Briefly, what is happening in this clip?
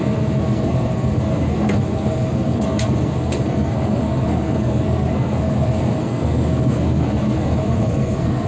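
Steady drone of an intercity coach bus's engine and road noise heard inside the cabin while cruising on a highway.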